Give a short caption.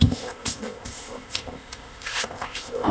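A sheet of A4 paper being folded and creased by hand: faint, irregular crinkles, rustles and taps as fingers press and run along the folds.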